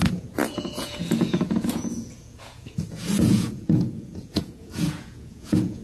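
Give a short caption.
Handling noise on a phone's microphone: irregular knocks, taps and rubs as the phone is moved and set in place.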